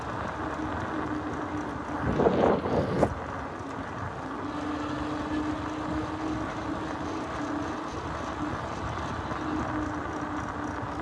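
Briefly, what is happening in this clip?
Motorcycle engine running at a steady cruising speed, with wind and road noise rushing over the handlebar-mounted phone's microphone.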